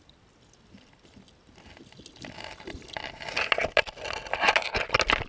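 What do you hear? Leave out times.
Water splashing and sloshing in a shallow creek.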